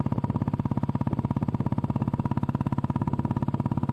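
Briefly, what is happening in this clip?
Royal Enfield Classic 350's single-cylinder engine running at steady speed on the move through an aftermarket exhaust silencer.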